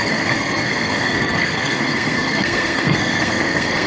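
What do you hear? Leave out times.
A pot of stew boiling hard on a portable gas stove: steady burner hiss and bubbling, with a few small clicks and a steady high-pitched drone underneath.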